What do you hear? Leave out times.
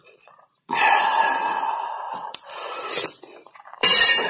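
Several sips of hot coffee slurped off a spoon, with breaths between them and the spoon clinking against a stainless steel mug.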